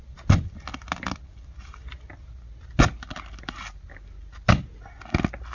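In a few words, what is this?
shovel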